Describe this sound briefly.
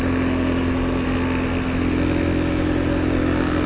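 Suzuki Gixxer 250's single-cylinder engine running at a steady speed under way, with wind rush.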